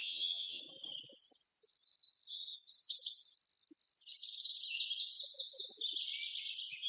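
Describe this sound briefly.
Small songbirds singing: a run of short, high, repeated chirps and trill phrases with brief gaps between them.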